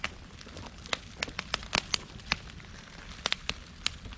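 Open burn pile of scrap wood, cardboard and household garbage burning, crackling with sharp pops at irregular intervals, a few each second.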